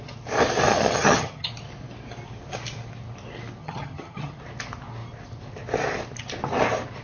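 Eating sounds of instant ramen noodles: one long, loud slurp about half a second in, then quieter chewing with a few short slurps and mouth noises in the second half.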